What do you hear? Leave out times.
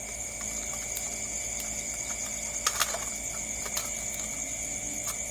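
Steady, high-pitched chorus of night insects, crickets trilling without a break. A few sharp clicks cut through it.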